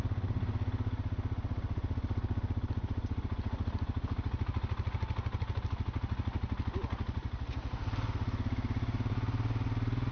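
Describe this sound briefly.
Motorcycle engine running steadily while riding on a loose gravel road, with clatter from the gravel and tyres under the engine note. The engine note shifts a few times.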